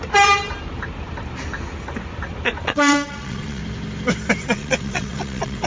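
Two short blasts from a handheld air horn: one about half a second in, then a louder, lower-pitched one about three seconds in. A run of sharp knocks follows near the end.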